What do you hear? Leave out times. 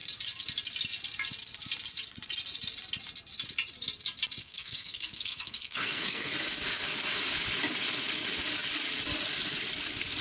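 Cooking oil hissing in a large aluminium pot.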